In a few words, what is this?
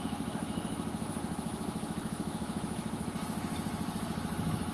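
engine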